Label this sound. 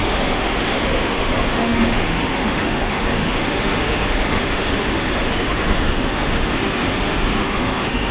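bus engine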